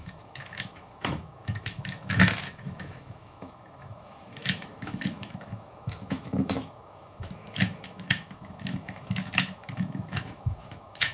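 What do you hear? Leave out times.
Plastic Lego pieces clicking and tapping as a small Lego car is handled and set down on a wooden tabletop: sharp, irregular clicks throughout.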